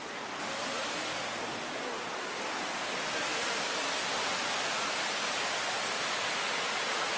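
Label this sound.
river rapids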